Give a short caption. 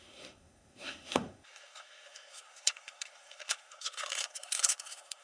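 Wooden boards and a plywood box being handled and shifted on a table saw's top.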